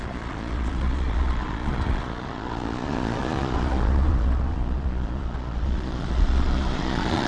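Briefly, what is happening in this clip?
A car driving past on the street.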